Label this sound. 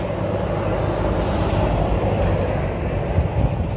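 vehicle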